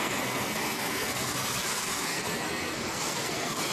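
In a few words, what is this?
water hose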